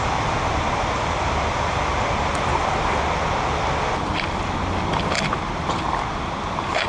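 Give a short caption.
Steady rush of a shallow creek running over rocks.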